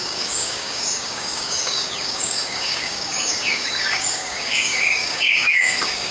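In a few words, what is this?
birds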